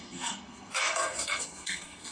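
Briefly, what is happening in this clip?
Plastic water bottle falling off a shelf and clattering on the floor.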